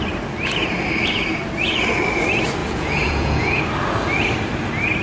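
A bird chirping in a steady series of short, high notes, a little under two a second.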